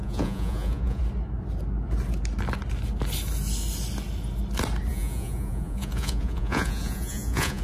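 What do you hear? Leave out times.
Homemade paper squishy of tape-covered paper crinkling as hands squeeze and handle it, with about six sharp crackles.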